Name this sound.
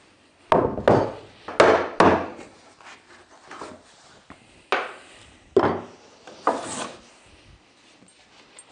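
hammer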